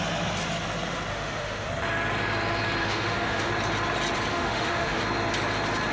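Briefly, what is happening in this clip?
Massey Ferguson 375 tractor's four-cylinder diesel engine running steadily under load while ploughing dry soil.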